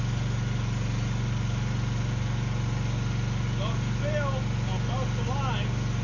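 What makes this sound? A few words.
excavator engine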